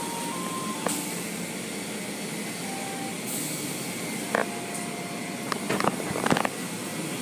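Automatic car wash running: a steady rush of water spray and spinning brushes against the car, with scattered knocks and clicks, a cluster of them near the end.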